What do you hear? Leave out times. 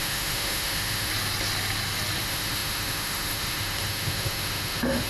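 Flat beans, potatoes and spice paste sizzling in oil in a kadai, a steady frying hiss as the masala fries down.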